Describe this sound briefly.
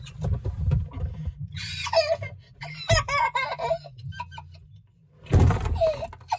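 A person's high-pitched, squealing laughter in short bursts.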